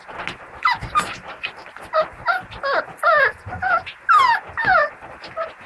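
Five-week-old puppies whining and yelping in a quick series of short cries that fall in pitch, bunched between about a half and five seconds in, with soft knocks of paws scrabbling in the box throughout.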